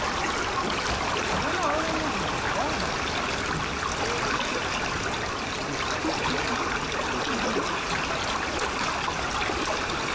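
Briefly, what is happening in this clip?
A small river's water running steadily, an even rushing and rippling.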